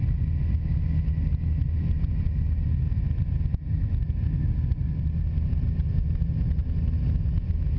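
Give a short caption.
Engine and propeller of a Kiebitz light biplane droning steadily in cruising flight, heard from on board with wind rushing over the microphone.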